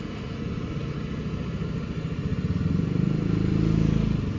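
Motorcycle engine running nearby, growing louder about three seconds in and easing off near the end.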